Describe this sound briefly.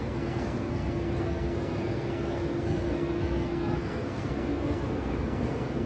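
Steady low rumble of the ambient noise inside a large shopping mall.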